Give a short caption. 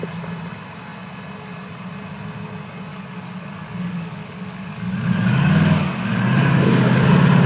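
Modified Jeep Wrangler YJ's engine working hard under load as it climbs a steep muddy gully.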